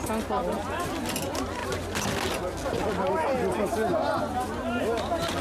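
Unclear chatter of several people talking at an open-air market, with a sharp knock about two seconds in.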